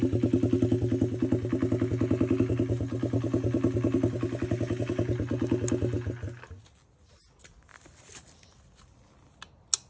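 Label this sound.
motorcycle engine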